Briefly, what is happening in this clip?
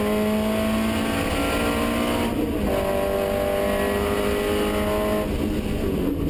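Race car engine heard from inside the cockpit under hard driving, its pitch climbing as it accelerates and dropping sharply at each gear change.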